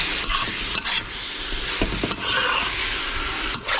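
Fish pieces and curry paste frying in oil in a pan, sizzling steadily, while a spatula stirs them with short scrapes and knocks against the pan.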